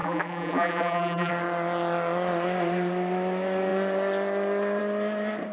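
Rally car engine held at high revs as the car drives through a bend and away, its pitch rising slowly as it accelerates. The sound drops out briefly near the end.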